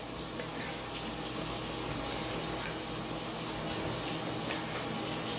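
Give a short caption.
Water running steadily from a tap, a continuous even hiss.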